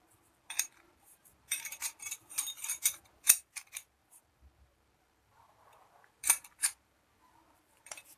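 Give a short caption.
Brass parts of a Hindware Metropole push valve clinking and clicking as they are handled and screwed together by hand: irregular light metallic taps in scattered clusters.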